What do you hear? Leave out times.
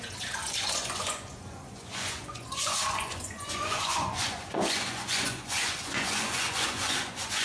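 A wet cloth is dipped and wrung over a basin of water, dripping.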